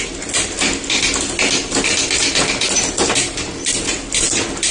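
Bicycle drivetrain turning on a stand: chain running over a just-installed 7-speed freewheel and through a Shimano Altus rear derailleur, with sharp irregular clicks about three a second.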